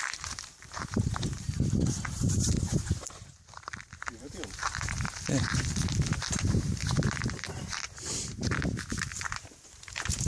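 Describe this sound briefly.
Footsteps crunching on gravel with wind buffeting the microphone in uneven gusts; the buggy's engine is not running.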